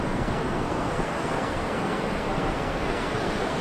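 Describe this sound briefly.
Atlantic surf breaking and washing up a sandy beach: a steady, dense rush of waves.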